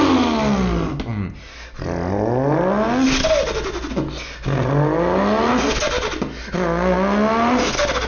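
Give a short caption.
A man's voice imitating a Ford Barra inline-six engine revving.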